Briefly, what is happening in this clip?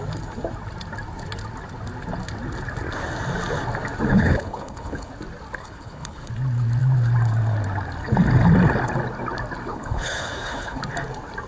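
Scuba regulator breathing underwater.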